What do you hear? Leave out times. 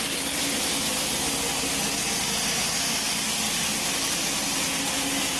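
Pressure washer running with a flat surface cleaner on wet block paving: a steady, loud hiss of high-pressure water jets under the hood, over a steady mechanical hum.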